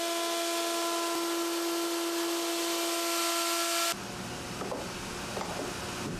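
Handheld electric router running at full speed, cutting along the edge of an old teak plank: a steady high whine over the hiss of the cut. It cuts off suddenly a little over halfway through, leaving softer low sounds.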